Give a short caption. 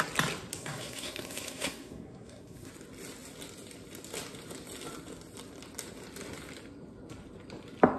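Plastic bag of dark brown sugar crinkling and rustling as it is handled, sugar is scooped from it into a measuring cup, and its top is twisted shut.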